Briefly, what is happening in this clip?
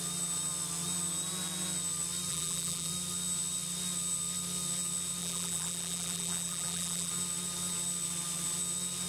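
Multirotor quadcopter's brushless motors and propellers running steadily in a hover.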